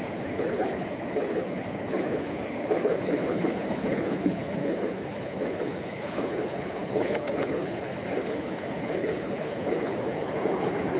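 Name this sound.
freight train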